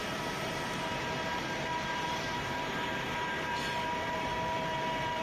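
Steady drone of heat-treatment workshop machinery: an even roar with a constant hum of several steady tones, its level unchanging throughout.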